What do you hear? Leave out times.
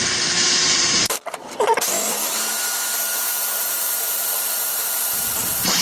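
Electric drill with an 11/64-inch bit running, boring up through an aluminum shield into a car's frame rail.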